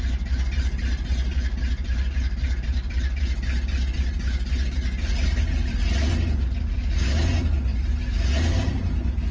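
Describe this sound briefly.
Classic Ford pickup truck engine being cranked in three short tries.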